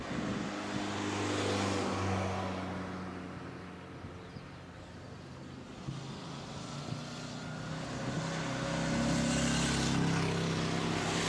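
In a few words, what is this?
jet airliner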